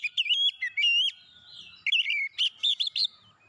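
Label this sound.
magpie-robin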